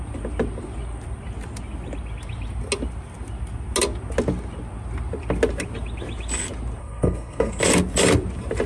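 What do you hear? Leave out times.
Hands working the wiring inside a gas-pack HVAC unit's control panel: scattered clicks and knocks of wires, terminals and sheet metal.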